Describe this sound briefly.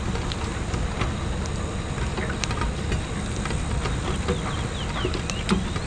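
Steady rain pattering on window glass with scattered sharp ticks and pops.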